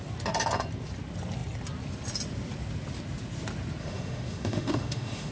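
Steady low background rumble of traffic, with a few short clicks and knocks over it; near the end a ceramic bowl knocks down onto the stainless-steel table with a brief ring.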